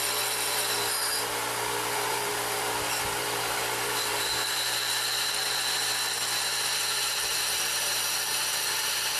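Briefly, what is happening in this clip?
Bench grinder running steadily while a tungsten electrode, spun in a drill, is held against the grinding wheel in several stretches, each bringing a high grinding whine.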